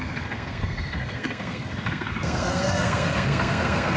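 Crawler dozer's diesel engine running, heard from some way off at first. About two-thirds through, the dozer is suddenly close and louder, with a brief whine that rises and falls as it works.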